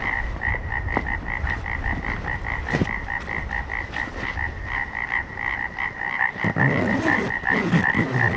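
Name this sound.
frog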